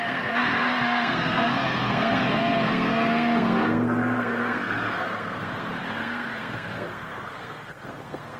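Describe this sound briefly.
Polaris Indy XLT 600 snowmobile's two-stroke three-cylinder engine running, its pitch wavering up and down with the throttle.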